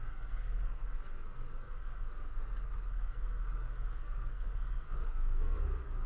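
800 cc two-stroke snowmobile engine idling steadily, with a brief rev up and back down about five and a half seconds in. A single sharp click sounds just after the start.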